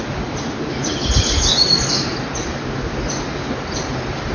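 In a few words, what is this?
bird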